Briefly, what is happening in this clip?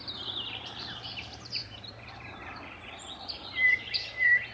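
Songbirds singing in a spring dawn chorus: many chirps, whistled notes and fast trills of rapidly repeated notes.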